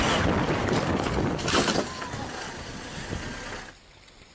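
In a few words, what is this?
skateboard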